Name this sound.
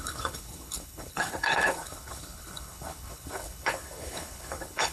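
chewing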